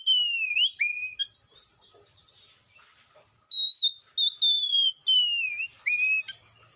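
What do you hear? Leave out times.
Oriental magpie-robin singing loud, clear whistled phrases. Three long notes slide downward in pitch, and between them comes a run of short repeated whistles.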